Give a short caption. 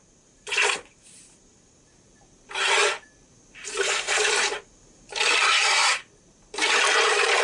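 A cow being milked by hand into a plastic bucket.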